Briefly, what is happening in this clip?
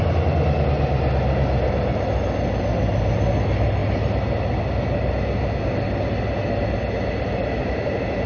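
A diesel locomotive hauls a freight train of tank wagons past.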